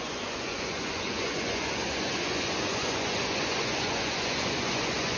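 Muddy floodwater rushing and churning through a narrow stone-walled stream channel in spate: a steady, even rush of water.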